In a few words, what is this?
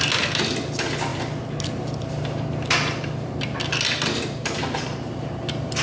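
coins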